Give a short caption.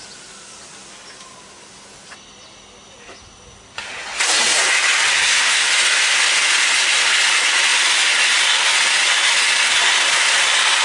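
Sandblasting gun, fed by an air compressor, blasting abrasive onto a moped frame.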